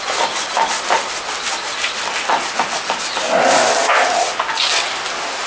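Small paint roller rolling undercoat paint onto a plywood boat hull: a run of soft rubbing strokes. A louder stretch with one sharp click comes about three and a half seconds in.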